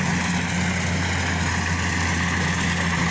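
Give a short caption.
Crawler-type rice combine harvester running steadily as it cuts and threshes rice.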